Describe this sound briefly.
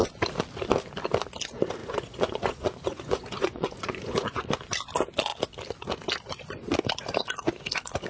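Close-up eating of spicy chili-sauced shrimp: dense, irregular biting, crunching and wet chewing of the shells and meat.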